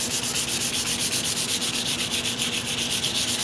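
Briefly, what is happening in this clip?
180-grit wet-or-dry sandpaper rubbed by hand over an oiled walnut rifle stock in quick, even back-and-forth strokes: wet sanding with Tru Oil gunstock finish, the paper cutting the wood and working a slurry of wood dust and oil into the open grain.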